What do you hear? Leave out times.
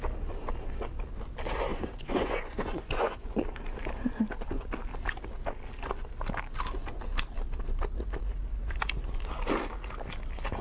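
Close-miked eating sounds: a person chewing and slurping saucy stir-fried noodles and braised meat, with many irregular short clicks and smacks of the mouth. A steady low hum lies underneath.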